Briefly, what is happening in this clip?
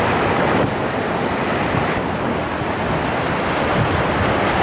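Ocean surf washing and breaking on a rocky shore, a steady rushing noise mixed with wind buffeting the microphone.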